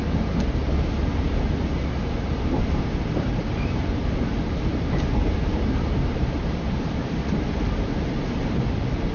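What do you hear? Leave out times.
Steady running noise inside a JR West 115-series electric multiple unit's motor car (KuMoHa 115-1513): traction motors and wheels on the rails.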